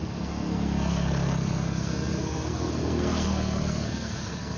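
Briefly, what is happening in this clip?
An engine passing at a distance.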